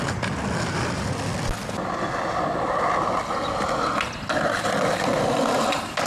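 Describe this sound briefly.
Skateboard wheels rolling on concrete, broken by repeated sharp clacks of the board popping and landing.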